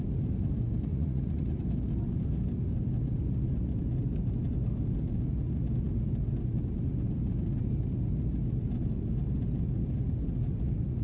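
Steady low roar of engine and airflow noise inside the cabin of an Airbus A330-300 airliner during its descent.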